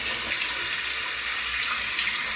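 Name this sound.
water tap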